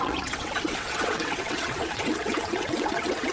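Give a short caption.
Toilet flushing.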